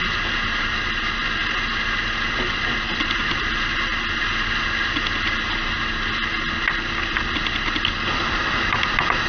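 Antique clockwork spit-roaster mechanism running, a steady whir as the grill basket turns. Sharp clicks and knocks come in the last few seconds: a few at first, then a close run.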